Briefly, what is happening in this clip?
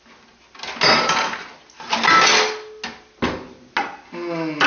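Dishes clattering in a kitchen sink as a plate is pulled out.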